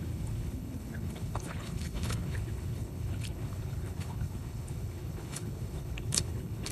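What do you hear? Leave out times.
Seawater sloshing and dripping as a wet gill net is hauled over the side of a small boat, with scattered light clicks throughout.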